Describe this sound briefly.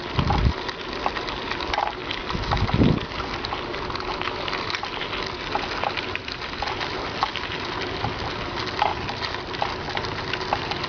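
Bicycle riding along a park path: steady rolling noise of tyres and frame.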